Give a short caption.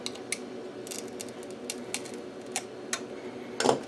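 A screwdriver clicking and tapping against an analogue panel meter's case and the surrounding metal chassis as the meter is pried at.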